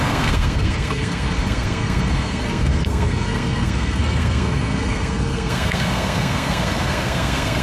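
Steady low outdoor background rumble, with two brief high chirps about three and six seconds in; no siren is sounding.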